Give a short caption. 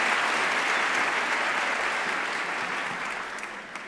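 Audience applauding.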